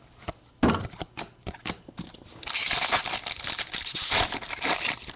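Foil wrapper of a pack of football trading cards being torn open and crinkled: a few sharp clicks and a tap first, then about two seconds of dense crinkling.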